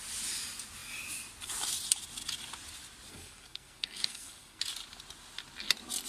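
Scattered sharp plastic clicks and light rubbing of a hand working a car's bonnet release lever and the trim around it. The loudest click comes about five and a half seconds in.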